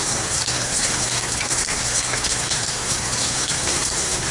Medium Light Rain
Some medium to light rain occurring outside of my apartment window.
Storm, Ambience, Dripping, Light, Rain